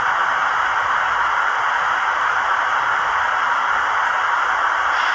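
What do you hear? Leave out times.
Steady hiss of the blower fans from the sound decoder of a Märklin BR 110 model electric locomotive, played through its small speaker as it creeps along.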